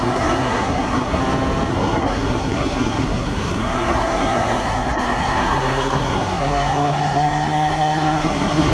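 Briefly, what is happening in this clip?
Comer two-stroke Kid Kart engine at racing speed, heard close up from on board the kart.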